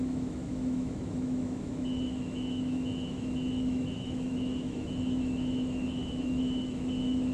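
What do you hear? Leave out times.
Siemens S200 light-rail car standing still, heard from inside: a steady electrical hum from its onboard equipment.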